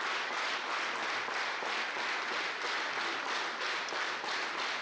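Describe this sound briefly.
Concert audience applauding as an orchestral piece ends.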